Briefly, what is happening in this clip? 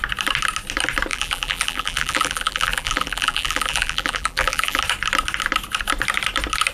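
Fast continuous typing on an Alpine65 gasket-mounted mechanical keyboard with lubed JWK Lavender linear switches, a 1.6 mm POM plate, thick bottom gasket, case foam and ePBT keycaps.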